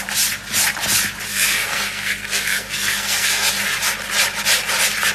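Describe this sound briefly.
A hand squeezing and rubbing softened butter and sugar in a plastic mixing bowl, creaming them together.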